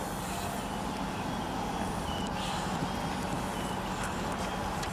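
Steady engine noise with a low hum, and a few short, faint high chirps.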